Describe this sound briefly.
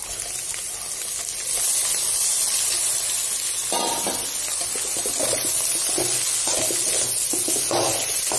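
Frying sizzle in a steel kadai as boiled shredded cabbage goes in over scrambled egg.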